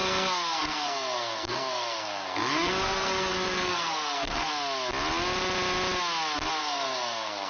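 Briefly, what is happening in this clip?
McCulloch 10-10 two-stroke chainsaw, with no bar or chain fitted, catching on a pull of the starter rope and settling to idle.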